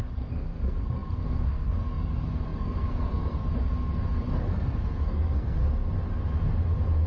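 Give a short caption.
A BART Fleet of the Future rapid-transit car running on the rails, heard from inside the car: a steady low rumble with a thin steady whine above it and a few scattered clicks.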